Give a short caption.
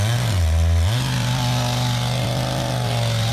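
Two-stroke gasoline chainsaw running at high revs while cutting through a very large log. The engine note dips and picks back up several times as the bar works in the cut.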